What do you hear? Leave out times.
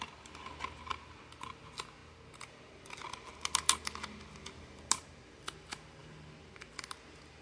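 Plastic DVD keep case handled by hand: scattered clicks, taps and light rustles as it is turned and tilted, coming in short clusters with quiet gaps between.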